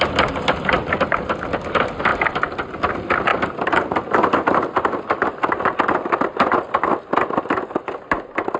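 Dozens of hard, translucent balls rolling down a perforated board ramp and clacking against one another as they pile up at the bottom. The rapid, irregular clacks come many to the second.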